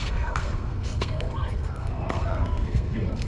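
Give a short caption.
Pickleball paddles hitting a plastic pickleball during doubles rallies: a long run of short, sharp pops scattered throughout, over a steady low rumble.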